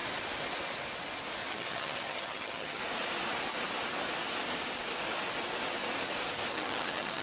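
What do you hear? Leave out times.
Large turbofan jet engine turning, a steady loud rushing hiss with a thin high-pitched whine held above it.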